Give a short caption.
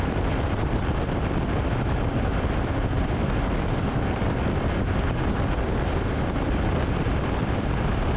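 Strong wind buffeting the camera microphone on a moving motorcycle: a steady rush over the engine and road noise of a 2017 Triumph Tiger 800 XCA, whose three-cylinder engine is running at highway speed.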